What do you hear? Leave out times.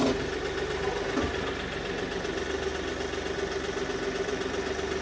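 Kioti DK6010 compact tractor's diesel engine running steadily as the tractor moves off with a board on its pallet forks.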